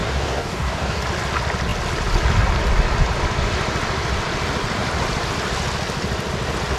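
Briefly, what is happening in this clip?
Shallow seawater washing and trickling over rocks at the water's edge.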